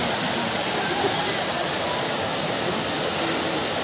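Steady, even rush of flowing water, with faint voices chattering in the background.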